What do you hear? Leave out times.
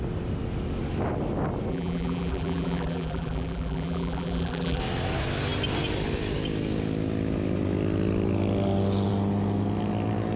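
Motor vehicle engines in street traffic idling and revving, their pitch shifting up and down.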